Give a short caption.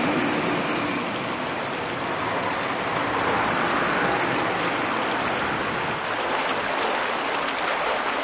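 Steady rushing street ambience of road traffic.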